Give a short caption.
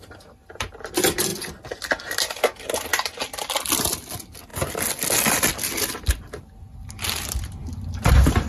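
Cardboard trading-card blaster box being torn open by hand: scattered scrapes, rips and taps.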